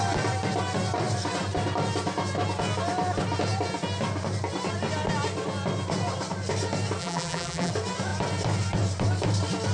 Rishikesh, Indoa, North Indian Wedding
the man who invited us after a while becamed our persecutor. Is not so easy to be guest here.